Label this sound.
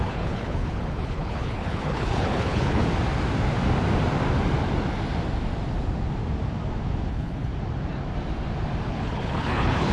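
ocean waves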